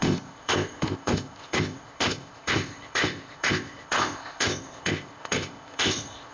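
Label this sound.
hatchet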